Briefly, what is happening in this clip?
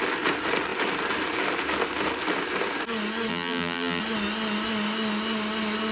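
Blendtec blender starting up and blending whole cashews with oil and nutritional yeast into a paste: a rough grinding clatter as the nuts break up.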